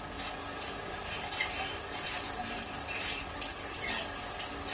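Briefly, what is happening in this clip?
African wild dogs twittering: rapid runs of short, very high-pitched squeaky chirps, in bursts and irregular, the pack's excited calling while they pull down an impala.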